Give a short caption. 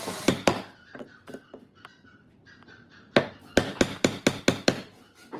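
Quick bursts of sharp knocking, like hammer blows on wood, several strikes at a time with short pauses between.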